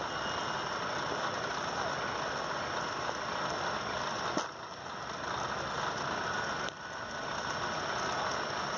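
Sharp knocks of a cricket bat striking the ball during net practice, the two clearest about four and six and a half seconds in, with fainter ones earlier, over steady outdoor background noise.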